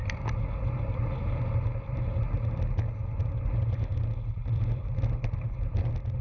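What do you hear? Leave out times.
Wind buffeting the microphone of an action camera on a road bike at racing speed, a steady deep rumble, mixed with tyre noise on asphalt. Scattered sharp clicks and knocks come through it.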